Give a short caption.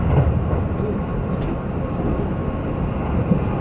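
Keihan electric train running at speed, heard from inside the passenger car.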